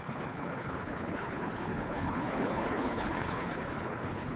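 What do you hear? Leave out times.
Street traffic.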